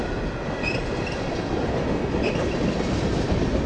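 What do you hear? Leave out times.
Freight train rolling past: steady rumble of the cars, with wheels clicking over rail joints and short high wheel squeaks now and then.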